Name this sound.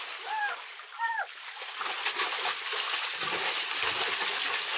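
splashing water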